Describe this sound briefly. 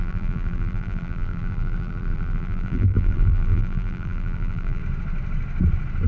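Go-kart engines idling in a pit-lane queue, a steady drone.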